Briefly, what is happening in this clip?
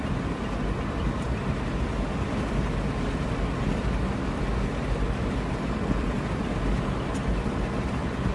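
Car cabin noise while driving.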